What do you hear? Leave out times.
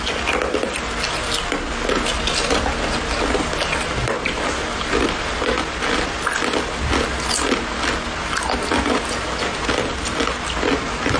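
A block of clear ice being bitten and chewed close to the microphone: a dense, irregular run of sharp cracks and crunches as the ice snaps and is crushed between the teeth.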